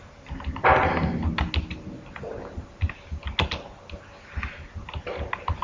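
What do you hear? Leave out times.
Computer keyboard being typed on: irregular runs of keystroke clicks as code is entered.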